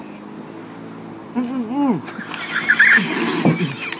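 Garbled, muffled vocal sounds from a man with his mouth stuffed with marshmallows: quiet at first, then a short run of sounds rising and falling in pitch about halfway through, followed by higher, broken sounds and a click near the end.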